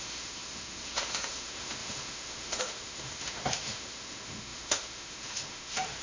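Silicone-tipped metal tongs clicking and knocking against the NuWave oven's wire rack as cooked chicken wings are lifted off, a sharp click about once a second. Underneath is a steady sizzle from the hot wings and grease.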